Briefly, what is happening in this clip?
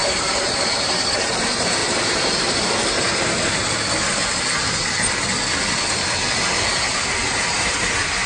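Battery-powered TrackMaster toy engine's small electric motor and gears running steadily as it pulls its coaches along plastic track, with a fine clicking rattle throughout.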